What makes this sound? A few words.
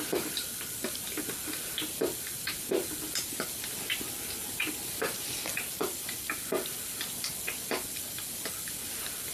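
tulle fabric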